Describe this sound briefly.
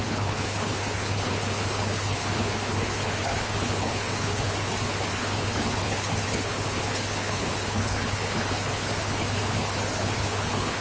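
Dry fish curry simmering in a non-stick pan, the gravy bubbling and sizzling in a steady patter, over the induction cooktop's constant low hum.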